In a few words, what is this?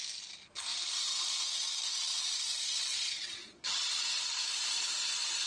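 cordless screwdriver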